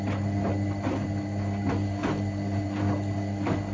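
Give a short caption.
Candy C2 510 front-loading washing machine tumbling a load in its wash cycle: a steady motor hum with irregular swishes and knocks of the laundry turning in the drum.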